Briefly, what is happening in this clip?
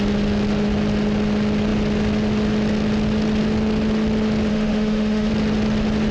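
Wind rushing over a motorcycle-mounted camera at highway speed.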